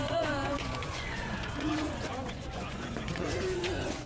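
Voices of a crowd of costumed zombie walkers on a city street, with one voice held near the start and a few sharp clicks in the first second, then scattered talk over street noise.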